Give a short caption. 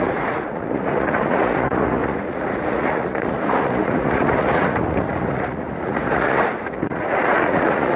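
Skis scraping and hissing over groomed snow on a downhill run: a continuous rushing sound that swells and eases with the turns, mixed with wind buffeting the helmet-mounted camera's microphone.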